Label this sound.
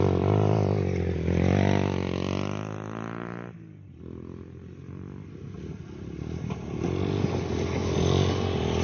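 motorcycle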